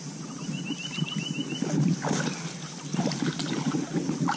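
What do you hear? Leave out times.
Rubber boots wading through shallow stream water.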